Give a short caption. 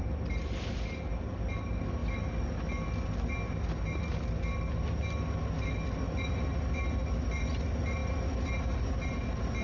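NYS&W GP40 diesel locomotive hauling a freight train, its engine a heavy steady rumble as it approaches.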